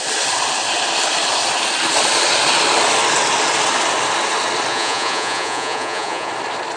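Water poured into a saucepan of hot melted caramelized sugar, which hisses and spatters loudly as it turns to steam. The hiss starts suddenly about a third of half a second in and slowly dies down.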